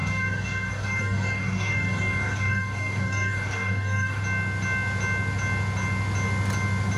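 Railroad grade-crossing warning bell ringing in a steady, even rhythm, over a low steady rumble from an approaching diesel freight train.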